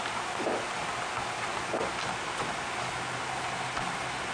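A few faint, sharp clicks and taps as fingers press a Wi-Fi antenna cable's tiny connector onto a laptop's wireless card, the sharpest click near the end.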